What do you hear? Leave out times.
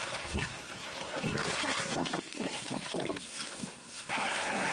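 Shallow floodwater sloshing and splashing as a man wades and works with his hands among rice plants.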